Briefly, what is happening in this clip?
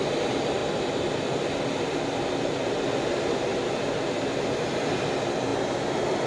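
Steady jet noise heard inside an F/A-18F Super Hornet's cockpit in flight: its twin GE F414 turbofans and the airflow over the canopy, making an even rushing drone with no breaks.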